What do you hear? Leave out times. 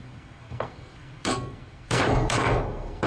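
Hammer blows on a bearing driver rod, knocking a stuck, worn-out rear carrier hub bearing out of a Polaris Outlaw's aluminum hub housing. The blows come in bursts of rapid strikes with short pauses between.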